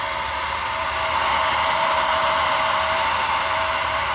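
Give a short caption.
A Leybold vacuum pump in an LC/MS/MS mass spectrometer running, a steady whirring hiss with faint steady tones.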